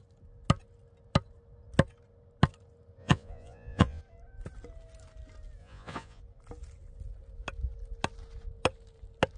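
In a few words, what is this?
hammer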